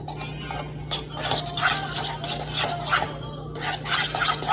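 Spoon scraping and stirring a thick peanut butter and cocoa dough in a ceramic bowl, in short, uneven strokes.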